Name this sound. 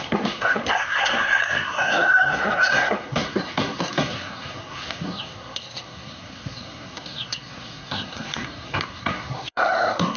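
rooster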